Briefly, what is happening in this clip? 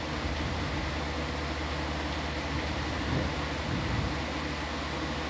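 Steady low hiss with a faint electrical hum, the background tone of the dive's audio feed.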